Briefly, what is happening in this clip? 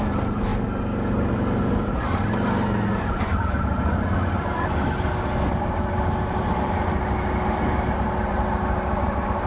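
Can-Am Outlander 1000 XT-P ATV's V-twin engine running under way on the trail.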